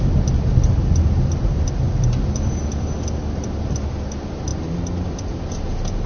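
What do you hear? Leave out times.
Car engine and tyre noise heard from inside the cabin.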